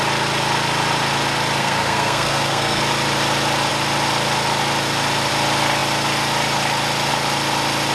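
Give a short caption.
Predator Ghost 212cc single-cylinder engine running steadily on a dyno during its break-in cycle.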